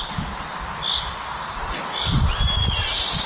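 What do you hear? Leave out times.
Small birds calling.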